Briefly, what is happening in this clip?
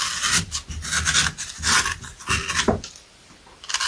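Knife blade trimming the excess leather off the stitched seam of a leather knife sheath.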